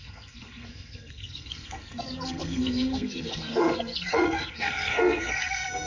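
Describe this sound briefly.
Chickens.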